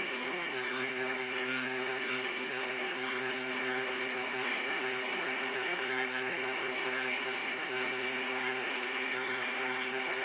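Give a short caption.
Thermomix TM6 running on speed 9 to mill granulated sugar finer: a steady high motor whine over a rushing noise.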